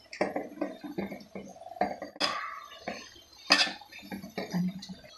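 A hand mixing soft, soaked soya chunks into flour and spice powder in a stainless steel bowl: irregular soft mixing sounds with a few sharp clinks against the bowl, the loudest about two and a half and nearly four seconds in.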